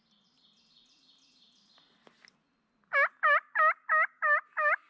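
Eight loud, evenly spaced turkey yelps from a hunter's turkey call, about three a second, starting about three seconds in. Faint songbird twittering comes before them.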